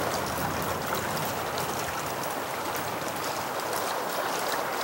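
Fast river current flowing steadily, an even rush of water.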